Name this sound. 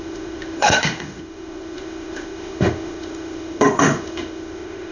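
draining liquid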